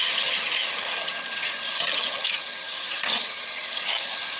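BMX bikes ridden on concrete: a few irregular sharp knocks and clacks over a steady hiss, the loudest about three seconds in.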